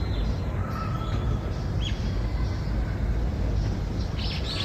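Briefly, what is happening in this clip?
Small birds chirping.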